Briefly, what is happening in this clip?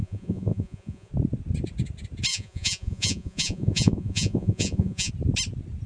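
Gunnison's prairie dog giving its alarm call.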